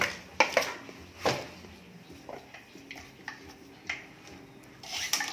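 Wooden hand loom being worked: a quick run of sharp wooden knocks in the first second and a half as the beater packs in the weft and the heddles shift, then softer scraping and ticking, and another knock near the end.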